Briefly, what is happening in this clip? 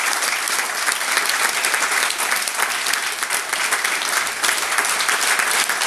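Audience applauding: many hands clapping at once in a steady, even stream.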